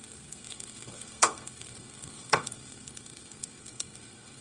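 Food sizzling on the stove: a steady faint crackle with two sharper pops, about one and a half seconds in and again a second later.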